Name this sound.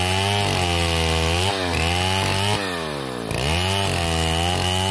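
chainsaw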